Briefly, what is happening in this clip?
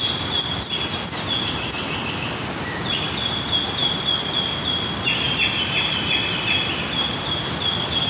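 Forest ambience: birds chirping and trilling over a steady outdoor hiss.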